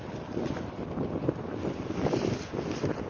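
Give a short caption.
Wind buffeting the phone's microphone: a steady low rumble.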